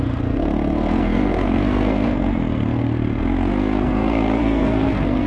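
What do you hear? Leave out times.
Dirt bike engine being ridden hard off-road. It revs up and down again and again as the throttle is worked, loud and unbroken.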